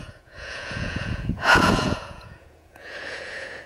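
A walker's breathing close to the microphone: three audible breaths about a second apart, the middle one the loudest, as she catches her breath after a very steep climb.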